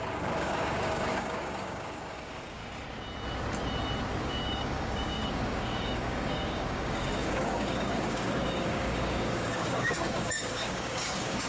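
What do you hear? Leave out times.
Heavy-equipment diesel engines running steadily.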